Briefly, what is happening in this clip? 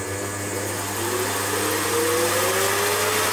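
Milling machine running up to speed.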